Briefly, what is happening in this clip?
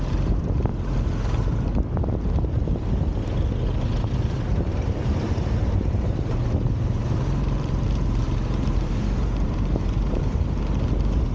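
Steady low rumble of riding through road traffic: wind buffeting the camera's microphone over the running engine and tyre noise of the vehicle and surrounding cars.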